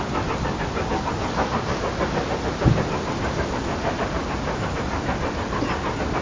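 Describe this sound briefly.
Distant steam locomotive, LNER K1 No. 62005, working hard up a climb: faint, rapid exhaust beats.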